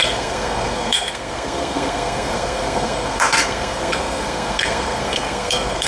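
Metal spoon clinking and tapping against a bowl as minced garlic is scraped onto ground chicken: scattered sharp clinks, a few at first, a pause from about one to three seconds in, then clinks coming more often.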